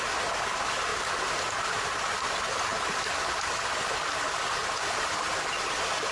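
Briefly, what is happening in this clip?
Shallow rocky stream running steadily, a constant babbling wash of water.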